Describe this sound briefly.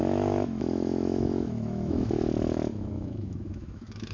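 SSR 125 pit bike's 125cc single-cylinder four-stroke engine under way, its pitch climbing and dropping as it accelerates and shifts gears.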